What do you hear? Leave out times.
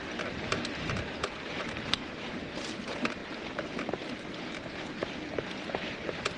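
Mountain bike tyres rolling over a sandy dirt trail: a steady hiss with many small, irregular clicks and crackles of grit and pebbles.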